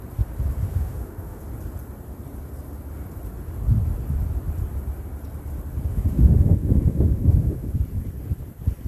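Wind buffeting the microphone: a low rumble that comes in gusts, with the strongest gust about six to seven seconds in.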